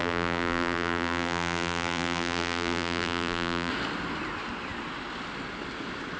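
LINT 41 diesel railcar's running noise fading steadily as it moves away after passing the level crossing.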